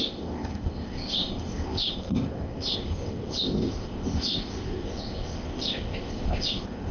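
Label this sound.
bird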